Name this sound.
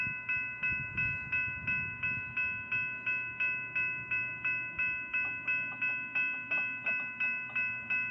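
crossing bell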